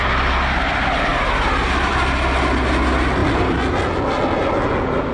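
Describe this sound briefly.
Jet engine noise of two McDonnell Douglas F-4 Phantom II fighters flying past, loud and steady.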